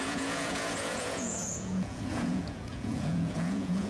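Off-road rock racing truck's engine running at high revs while its big tyres spin in loose dirt. From about halfway, the throttle is worked in repeated short revs, about two a second, as the truck climbs onto boulders.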